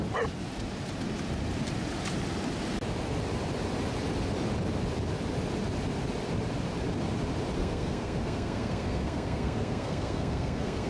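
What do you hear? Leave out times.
Wind-driven choppy surf breaking on the beach, with wind buffeting the microphone in a steady rushing noise.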